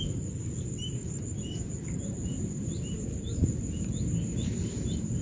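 Rural outdoor ambience: short bird chirps repeating about twice a second over a steady, high-pitched insect drone, with a low background rumble and one brief knock about two-thirds of the way through.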